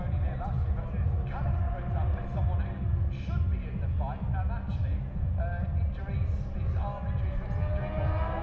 Silverstone Circuit, Towcester, UK - british motorcycle grand prix 2022 ... moto two ...
british motorcycle grand prix 2022 ... moto two free practice two ... dpa 4060s on t bar on tripod to zoom f6 ...
East Midlands, England, UK, August 2022